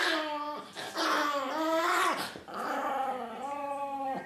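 Small dog growling in three drawn-out, whiny calls that rise and fall in pitch, guarding a mango as a hand reaches for it.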